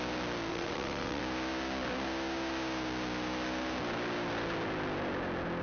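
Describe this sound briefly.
250 cc dirt bike engine heard from an onboard camera, revs repeatedly climbing and dropping as the rider accelerates, shifts and backs off. Wind buffeting on the microphone, very loud and overdriven.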